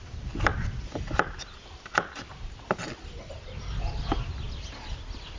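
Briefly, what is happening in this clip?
Knife chopping on a wooden cutting board.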